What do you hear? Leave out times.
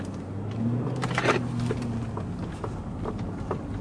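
Inside the cabin of a 2009 Mercedes-Benz S63 AMG with its 6.2-litre V8 moving off at low speed.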